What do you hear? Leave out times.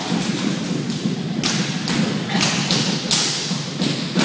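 Dancers' feet and hands striking the studio floor and chairs.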